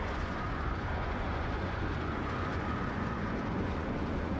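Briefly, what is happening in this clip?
Automatic car wash running over the car, heard from inside the cabin: a steady, loud rush of noise with a low rumble underneath.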